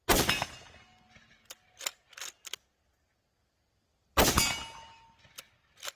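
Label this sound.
rifle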